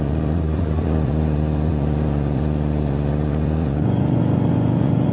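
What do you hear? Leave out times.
Vintage BMW boxer-twin motorcycle engine running steadily under way.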